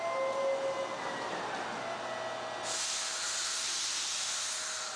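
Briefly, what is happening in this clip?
R44 New York City subway train pulling out of an underground station. A steady whine while it stands.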